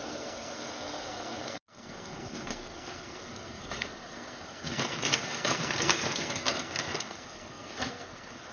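A pot of tomato and onion sofrito simmering with a steady hiss. After a sudden cut, handfuls of fresh spinach leaves rustle and crackle as they are dropped by hand into the hot pot, loudest around the middle.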